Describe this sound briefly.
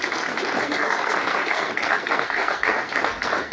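Audience applauding, dense and steady.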